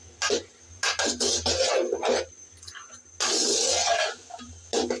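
Spatula scraping and turning chopped mixed vegetables against the sides of a large metal pot in several uneven strokes. The vegetables are being stirred while they braise down with spices.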